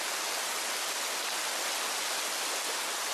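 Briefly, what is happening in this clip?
Steady rain falling, an even hiss that does not change in strength.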